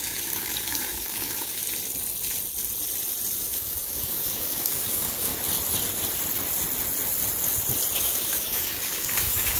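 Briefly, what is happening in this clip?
Steady stream of water from a garden hose splashing onto wet soil and a puddle.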